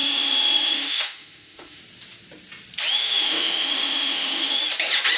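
Cordless drill boring holes into plywood at steady speed: one run stops a little over half a second in, a second starts about two and a half seconds in, and it ends in short stop-start bursts.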